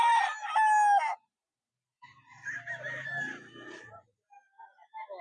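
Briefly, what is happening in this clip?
Gamefowl roosters crowing.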